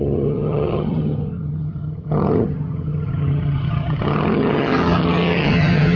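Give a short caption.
Aprilia SR GT 125 scooter's single-cylinder four-stroke engine, running through an aftermarket carbon slip-on exhaust with the dB killer fitted, accelerating and passing by again and again.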